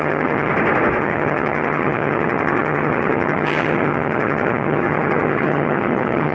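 Schwarzkopf Double Looping roller coaster train climbing the lift hill: a steady mechanical rattle of the lift and wheels on the steel track, with a brief hiss about three and a half seconds in.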